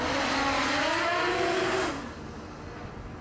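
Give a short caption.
Quadcopter's four Avroto 770kv brushless motors and propellers whining on a 4S pack.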